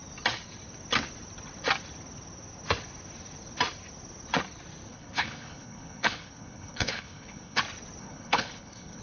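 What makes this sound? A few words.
wood chopping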